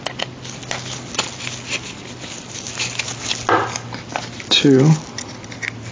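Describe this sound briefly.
Handling noise from taking apart a plastic steering-column wiper switch with a screwdriver: scattered sharp clicks and taps of plastic parts and the tool against a wooden tabletop, with rustling in between.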